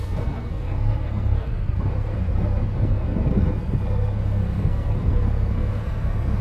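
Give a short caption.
Backhoe loader's diesel engine running steadily with a low rumble as the machine carries and tips a bucket of gravel, with people talking over it.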